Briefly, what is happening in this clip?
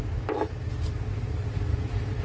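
Kitchen prep sounds: irregular clicks and knocks of utensils and cookware over a steady low hum.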